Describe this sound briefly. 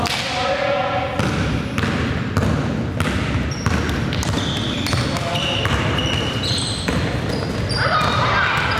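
Basketball game on a hardwood gym floor: a ball bouncing in repeated sharp knocks, with players calling and shouting to each other in a large hall.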